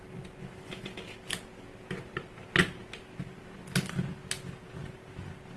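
Small screwdriver clicking and scraping against the screws and plastic housing of a headlamp as the back cover is unscrewed, with light handling of the plastic case: scattered faint ticks, the sharpest a little after two and a half seconds in.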